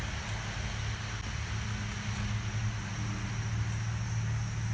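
A steady low hum, with a fainter steady high-pitched hiss above it.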